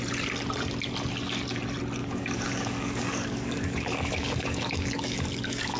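Water being poured steadily into an electric pressure cooker's inner pot, with a steady low hum underneath.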